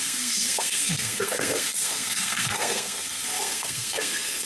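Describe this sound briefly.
A young elephant scuffing its feet and trunk on a dry dirt track: faint, irregular scrapes and crackles.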